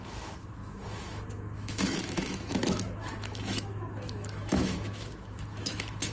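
Box cutter slitting open a plastic courier mailer: crinkling plastic rustles and scattered sharp clicks, the loudest a little past halfway.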